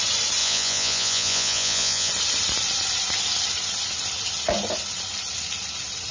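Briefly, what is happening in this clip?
Wet ground masala paste hitting hot oil in a stainless steel kadhai and sizzling loudly.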